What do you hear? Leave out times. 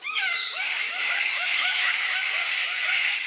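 Parrot calls: short whistled calls that fall in pitch, repeated at irregular intervals.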